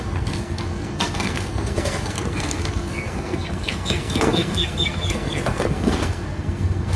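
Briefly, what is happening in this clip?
Rakes and brooms scraping and raking rubbish across a concrete lane, with irregular scrapes and clatters of debris.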